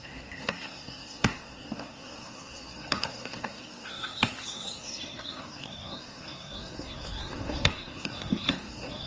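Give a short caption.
Pocket-knife can opener cutting a tin can lid in short levering strokes: irregular sharp metal clicks and snaps as the hooked tip punches and tears through the tinplate, with light scraping in between.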